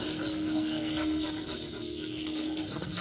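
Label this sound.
dog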